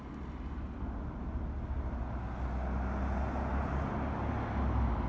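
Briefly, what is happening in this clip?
Road traffic going by: cars passing and swelling and fading.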